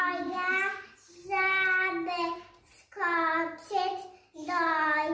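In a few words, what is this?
child singing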